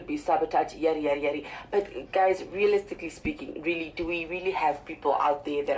students recording at NUST Radio station studios, ZOOM H2n